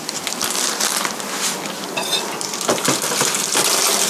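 Plastic crinkling and rustling as a film-wrapped tray of raw chicken is carried and handled in a plastic-gloved hand, with a few light knocks about three seconds in.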